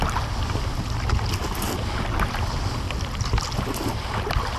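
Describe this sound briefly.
An inflatable boat being rowed: oars splashing in the water, with scattered knocks, over steady wind noise on the microphone.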